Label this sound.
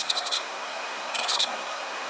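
bird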